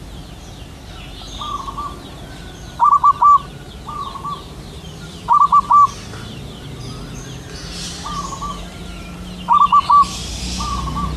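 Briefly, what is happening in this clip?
Zebra dove singing.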